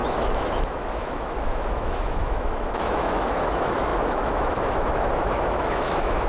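Outdoor ambience: a steady rushing hiss over a low rumble, with a few faint clicks about six seconds in.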